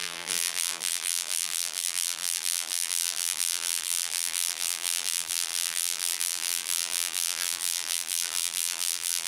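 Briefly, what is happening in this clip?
A hand sanding block is rubbed back and forth in quick, even strokes over FeatherFill G2 polyester primer on a car body panel: a steady scraping.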